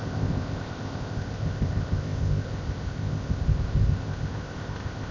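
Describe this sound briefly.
Wind buffeting the microphone.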